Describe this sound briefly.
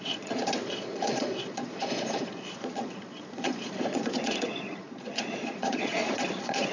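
A hand tap turned in a tap wrench, cutting a thread in the lathe's cast-iron bed: faint, irregular metallic clicking and scraping as the tap is worked round.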